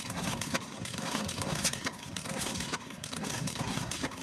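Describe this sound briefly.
Vintage stationary gas engine running, a steady chugging with frequent sharp clicks and snaps from its valve and ignition gear.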